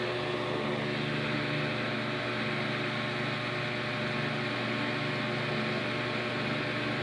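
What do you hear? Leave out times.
A steady electrical hum with a hiss over it, unchanging throughout.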